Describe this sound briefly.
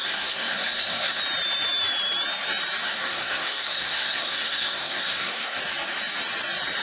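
High-speed dental handpiece with a bur cutting into an incisor during crown preparation: a steady high whine that wavers in pitch as it cuts.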